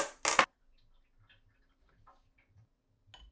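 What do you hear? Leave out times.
Dishes and cutlery clinking and knocking in a kitchen.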